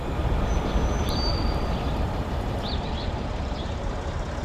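Steady low rumble of a vehicle driving slowly along a street, with a few faint high chirps about one and three seconds in.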